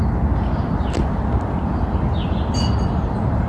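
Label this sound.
songbird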